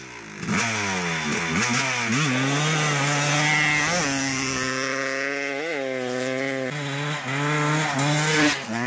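Yamaha two-stroke motocross bike's single-cylinder engine revved in quick blips, then pulling hard away under load. Its pitch climbs and drops again and again as it shifts up through several gears.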